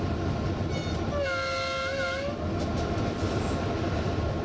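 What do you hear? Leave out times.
Cab of an LDH1250 diesel-hydraulic locomotive under way: a steady engine and transmission drone with running noise from the track.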